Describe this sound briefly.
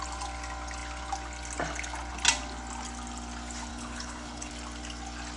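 Aquarium water trickling and bubbling over a steady hum, as a glass mason jar is dipped into the tank and filled with tank water. A few light taps.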